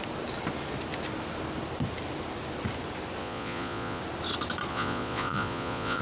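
Dry sticks and brushwood being handled and laid on hard dirt ground: scattered light clicks and snaps, with a sharper knock about one and a half seconds in and another, the loudest, near the end.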